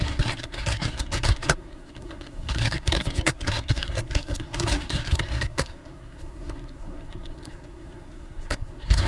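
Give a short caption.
Typing on a computer keyboard: bursts of quick key clicks with short pauses between them, over a faint steady hum.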